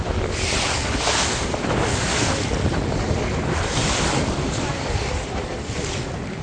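Small boat under way: wind buffeting the microphone and water rushing past the hull over a low engine rumble. The rush of wind and water swells and fades every second or so.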